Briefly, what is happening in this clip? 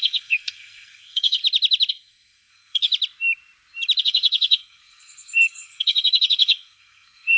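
Small finches at a feeder calling and singing.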